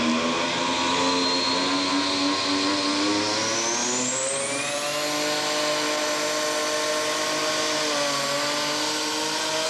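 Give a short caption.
Mack semi truck's diesel engine at full throttle, pulling a weight sled.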